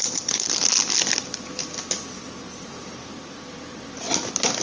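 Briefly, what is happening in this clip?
Plastic packaging bag crinkling as a wrapped accessory is handled and pulled from a cardboard box. It comes in two bouts of crackling.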